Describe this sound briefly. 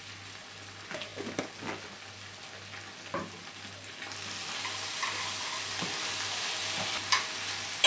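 Beef with onion and carrot in tomato sauce sizzling in a frying pan as it is stirred with a metal spoon, with small scrapes and clicks.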